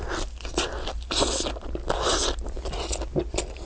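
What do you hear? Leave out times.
Close-miked chewing and biting into a Wendy's bacon burger.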